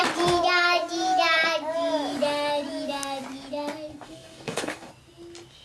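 A young girl singing a held, wavering tune that fades out about four seconds in, followed by a short knock.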